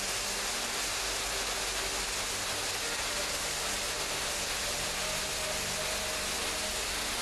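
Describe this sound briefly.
Waterfall pouring over limestone tufa ledges into a pool: a loud, steady rush of falling water.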